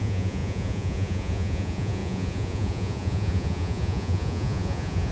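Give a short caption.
Steady rushing of water from a waterfall spilling over a stone weir, an even dense noise.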